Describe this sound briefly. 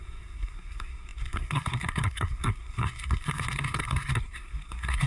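Mountain bike rattling and clattering down a rocky dirt trail.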